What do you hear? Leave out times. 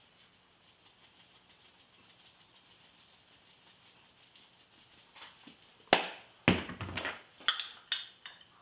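Kitchen items handled on a countertop: spice jars and a small glass bowl picked up and set down, giving scattered knocks and clinks at irregular intervals.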